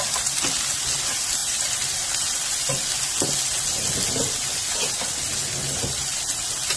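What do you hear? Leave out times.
Barberries sizzling as they fry in melted butter in a nonstick frying pan.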